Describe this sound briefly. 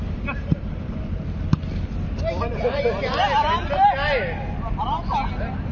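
Football players shouting to each other in the distance during a match, in several short bursts over a steady low rumble. A few sharp knocks are heard.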